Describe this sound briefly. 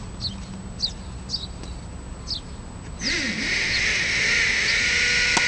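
Tennis racket striking the ball on serves.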